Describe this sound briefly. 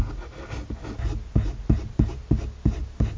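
Prismacolor colored pencil scratching on drawing paper in quick, repeated short strokes, laying in fur texture and shading, over a steady low hum.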